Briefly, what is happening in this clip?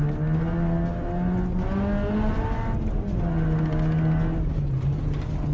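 Acura RSX's 2.0-litre four-cylinder engine pulling hard on a dirt rallycross course.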